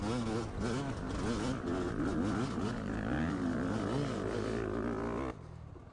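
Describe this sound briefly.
Yamaha YZ250 two-stroke dirt bike engine ridden hard uphill and heard from on the bike, its revs climbing and falling again and again as the throttle and gears are worked.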